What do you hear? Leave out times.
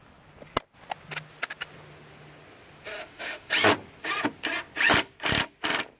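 Assembling a wooden frame held in steel pipe clamps.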